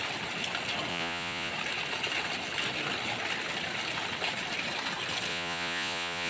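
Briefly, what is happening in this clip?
A swollen river in flood rushing steadily, a continuous dense noise of muddy floodwater with rain falling.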